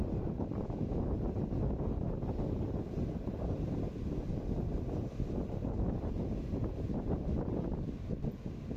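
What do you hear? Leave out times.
Strong wind buffeting the microphone in a heavy low rumble, over surf from a rough sea breaking on a sandy beach.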